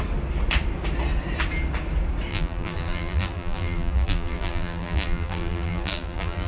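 Sneakered feet landing on a hard floor during jumping jacks, a light slap about twice a second, over a steady low rumble.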